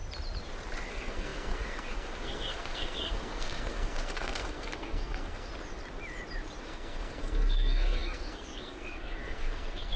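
Riding a bicycle on a dirt path: a steady rumble of wind and tyre noise, with small birds chirping and twittering throughout.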